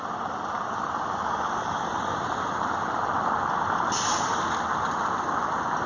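Motor vehicle engine running, growing slightly louder, with a short hiss of released air about three and a half seconds in, like air brakes.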